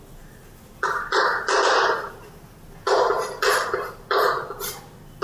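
Chalk scratching and tapping on a blackboard as words are written: about seven short strokes, the longest and loudest about one and a half seconds in, then a quicker run of strokes in the second half.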